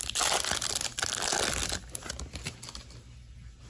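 A Bowman Chrome baseball card pack's foil wrapper being torn open and crinkled, a burst of scratchy crackling that dies away after about two and a half seconds.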